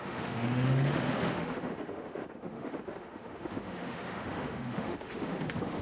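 Ford Raptor pickup driving hard off-road, heard from inside the cab: the engine note rises about half a second in, under a steady rush of wind and tyre noise.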